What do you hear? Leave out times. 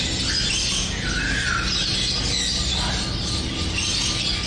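A crowd of small caged finches chirping and chattering without a break, with a steady low hum underneath.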